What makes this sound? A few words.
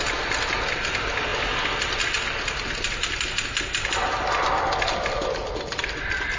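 clicks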